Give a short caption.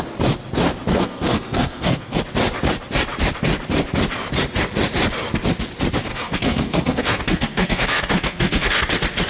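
Vocal mimicry of a train pulling out of a platform, done with the mouth.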